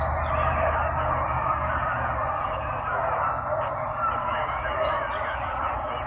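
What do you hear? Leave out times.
A pack of deer hounds baying on a running deer, many voices overlapping in a continuous chorus.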